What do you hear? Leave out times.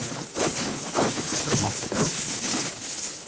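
The layered paper envelope of a large yellow hornet (Vespa simillima) nest being cut with a blade and torn apart by hand: a dense, continuous crackling and crunching of dry papery layers.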